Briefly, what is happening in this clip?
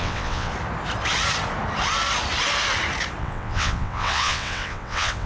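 Small electric RC car driven in short throttle bursts: its motor whines up in quick rising pitches, with tires screeching and scrabbling each time.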